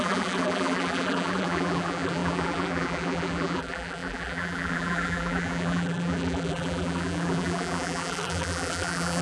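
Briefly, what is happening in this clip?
Street traffic noise with a double-decker bus's diesel engine running as it passes close by.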